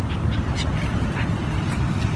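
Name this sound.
puppy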